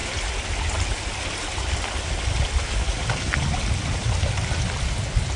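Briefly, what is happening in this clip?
Steady rushing of water running in a village stream, with a low, fluctuating rumble underneath.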